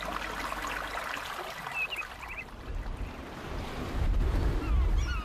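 Seaside ambience: a steady hiss of surf with birds calling in short, falling notes. A deep rumble swells from about three and a half seconds in and cuts off shortly before the end.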